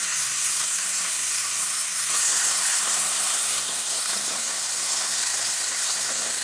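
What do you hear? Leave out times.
Small petrol engine of an ATV-mounted snow sweeper running at high revs while its rotating brush sweeps snow. The sound is a steady, loud hiss-like engine noise with a few abrupt jumps.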